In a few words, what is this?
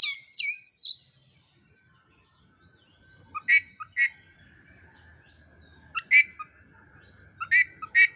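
magpie-robin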